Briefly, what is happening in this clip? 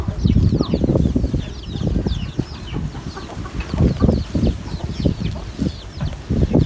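Chickens clucking, with many short, falling cheeps like chicks peeping, over irregular low knocks and rubbing.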